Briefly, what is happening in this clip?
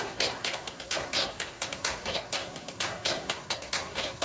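A metal ladle strikes and scrapes a carbon-steel wok in quick rhythmic strokes as fried rice is stir-fried over a gas flame, with sizzling underneath.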